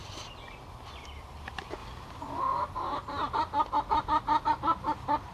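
A backyard hen clucking: a drawn-out call about two seconds in, then a fast, even run of clucks, about five a second, that stops shortly before the end.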